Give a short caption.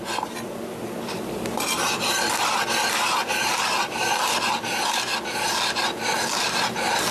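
Chef's knife dicing red bell pepper on a wooden cutting board: quick runs of cuts through the pepper and onto the board, broken by short pauses, with a few sharper knocks of the blade.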